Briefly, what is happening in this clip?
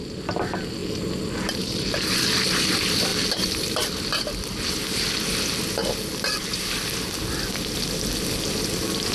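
Chopped garlic and shallots sizzling in hot oil in a wok.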